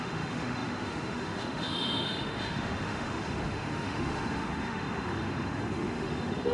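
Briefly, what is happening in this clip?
Steady engine noise of airport ground vehicles running on the apron.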